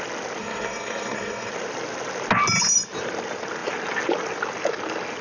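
A pot of tomato-pepper sauce bubbling at a steady boil. About two and a half seconds in, a sharp, briefly ringing clink, like a hard utensil or jar striking, cuts through, with a couple of lighter taps later on.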